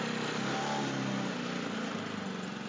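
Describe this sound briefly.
Motorcycle engine swapped into a small tractor, running steadily as the tractor drives off.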